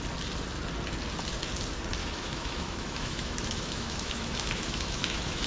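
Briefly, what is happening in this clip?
Steady rain falling on pavement.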